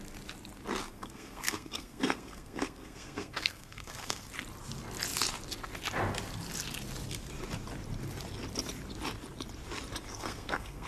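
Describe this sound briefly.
Close-miked eating sounds: biting into and chewing crusty stuffed bread filled with cheese and mushrooms, the crisp crust crunching and crackling in many irregular small snaps.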